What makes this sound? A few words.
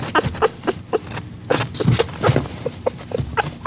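dog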